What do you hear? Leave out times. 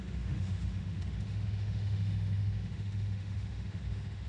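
Idling engines in a slow traffic jam, heard from inside a car's cabin: a steady low hum.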